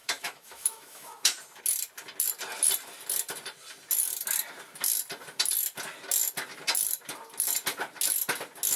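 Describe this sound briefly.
Hand socket ratchet being worked on bolts under the minivan.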